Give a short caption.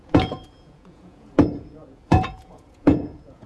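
A long steel bar being driven down onto concrete, chipping it away.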